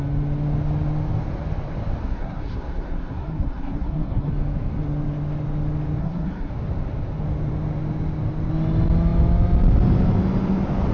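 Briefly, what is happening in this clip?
Motorcycle engine running at a steady cruise, heard from the rider's helmet camera under heavy wind rumble.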